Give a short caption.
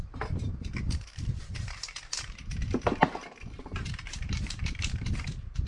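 Aerosol spray-paint can hissing through a stencil: several longer sprays.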